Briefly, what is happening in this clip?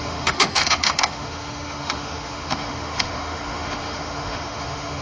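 Two short bursts of metallic clicking and rattling from a deadbolt lock being handled, a key pushed into the lock cylinder and worked.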